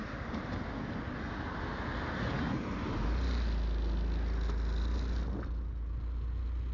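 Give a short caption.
Motorcycle on the move: engine running under rushing wind noise, with stretches of heavy low wind rumble on the microphone.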